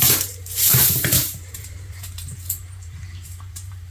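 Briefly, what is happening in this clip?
A Bengal kitten batting at a teaser wand's crinkly foil streamers on a granite countertop.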